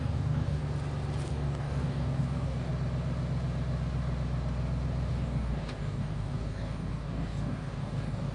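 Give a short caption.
Dodge Ram 2500 Power Wagon's 5.7-litre HEMI V8 running at low revs as the truck crawls over rough forest ground.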